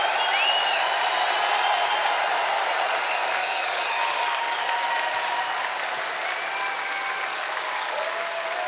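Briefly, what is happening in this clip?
Large concert-hall audience applauding and cheering.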